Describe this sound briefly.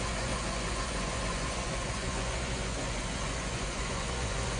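Port-side Chevrolet 305 V8 marine inboard engine idling steadily with the engine hatch open.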